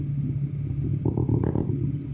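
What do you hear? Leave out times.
New Holland TL90 tractor's diesel engine running steadily at road speed, heard inside the cab.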